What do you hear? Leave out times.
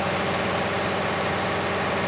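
Cummins 6CT8.3 inline six-cylinder diesel engine of a Cummins Onan 125 kW standby generator set running steadily at constant speed, with a deep even engine note and the hiss of its cooling fan and exhaust.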